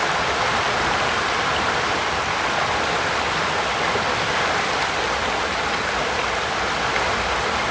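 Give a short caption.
Boise River, swollen in spring, rushing steadily over a shallow riffle: an even, unbroken churn of moving water.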